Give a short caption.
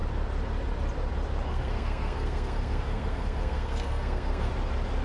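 Heavy diesel truck engine running steadily with a deep low rumble.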